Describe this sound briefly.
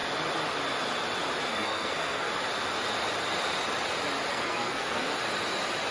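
Three Celtic Fireworks 'Tears of an Angel' firework fountains burning together with a steady, rushing hiss of sparks that slowly grows louder.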